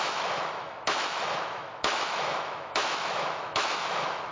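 Five shots from a Ruger SR40 semi-automatic pistol in .40 S&W, fired about one a second. Each report is followed by a long echo that is still dying away when the next shot comes.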